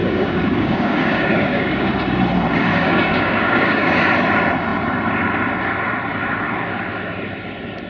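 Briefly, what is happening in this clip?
Passenger train hauled by a GM class 64 diesel locomotive pulling away. Its steady engine drone and wheel noise fade as it recedes.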